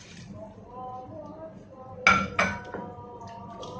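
The last of a bowl of water pouring into a cooking pot, then two sharp kitchenware clinks a little over two seconds in, close together, as she goes on to stir the pot with a wooden spoon.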